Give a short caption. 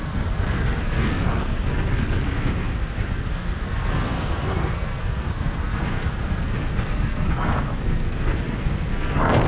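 Wind buffeting the microphone during flight under a paraglider.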